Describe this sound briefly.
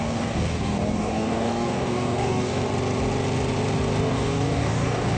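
Lada car engine running with a large tractor turbocharger, feeding it burning cigarettes.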